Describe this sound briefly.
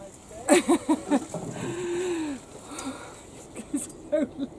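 A woman's voice without clear words, in short pieces with gaps: a quick run of laugh-like bursts and a drawn-out call.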